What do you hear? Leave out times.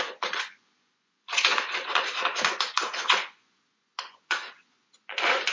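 A pen blade (precision craft knife) carving into a dried, brittle wafer paper mache pumpkin shell.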